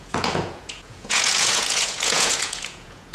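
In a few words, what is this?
plastic wrap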